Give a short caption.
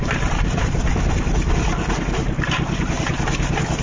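Water splashing and sloshing with scrapes and clicks as a flat metal lid is scrubbed by hand in a basin of water, over a steady low hum.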